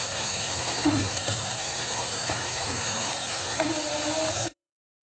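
Thattai (rice-flour crackers) deep-frying in hot oil: a steady sizzle with a few light clicks, cutting off suddenly near the end.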